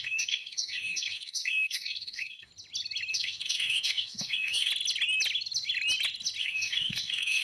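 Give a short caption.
Tailorbirds (prenjak lumut and red-headed prenjak) calling in a bird-lure recording.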